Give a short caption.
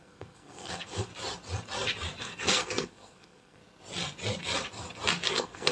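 Serrated bread knife sawing through the crust and crumb of a wholemeal loaf: quiet rasping back-and-forth strokes in several bursts.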